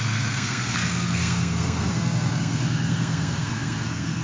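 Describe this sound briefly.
A pickup truck driving past on a wet road.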